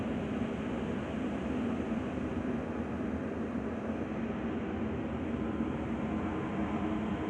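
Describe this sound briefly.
Steady, unbroken drone of a car ferry's engines and onboard machinery, heard from the open deck.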